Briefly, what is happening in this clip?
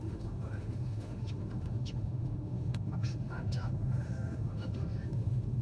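Steady low rumble of a car's engine and tyres heard from inside the cabin while driving on a rough, patched country road.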